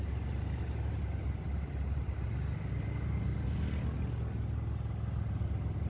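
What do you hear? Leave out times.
Steady low engine rumble and road and wind noise from a vehicle moving through traffic.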